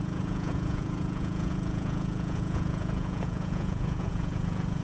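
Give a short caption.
1943 Royal Enfield WD/CO's 350cc single-cylinder overhead-valve engine running steadily at cruising speed under a rider, with wind and road noise.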